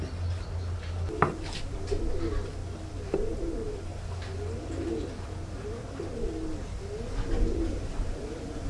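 A dove cooing over and over in low, repeated calls. A sharp wooden knock comes about a second in and a lighter one about three seconds in, as the joint pieces are fitted together.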